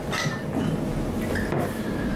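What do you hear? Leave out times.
White rum poured from the bottle into a metal jigger, with several light metal-on-glass clinks as the measure is handled and tipped into the mixing glass.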